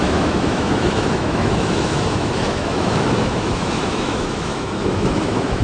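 Ocean surf breaking and washing over shoreline rocks, a steady rushing, with wind on the microphone adding a low rumble near the end.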